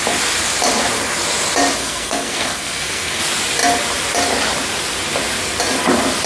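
Chicken and vegetables sizzling in a hot metal wok while a spatula stirs and tosses them. The spatula scrapes and knocks against the pan at irregular moments over a steady frying hiss.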